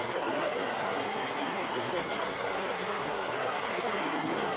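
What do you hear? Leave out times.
Heavy summer rain pouring down, a steady dense hiss that does not let up.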